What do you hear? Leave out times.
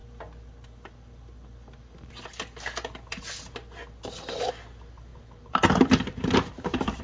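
Food processor mixing vital wheat gluten, flour and pureed chickpeas into seitan dough.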